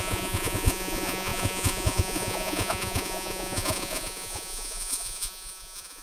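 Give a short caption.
Double-deck Intercity 2 train approaching and passing at speed, its wheels rumbling on the rails.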